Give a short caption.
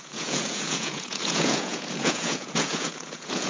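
Irregular, close crunching and rustling.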